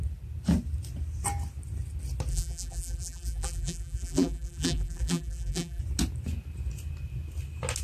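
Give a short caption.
Soft, irregular pats and slaps of bread dough being worked and shaped into balls by hand, over a steady low hum.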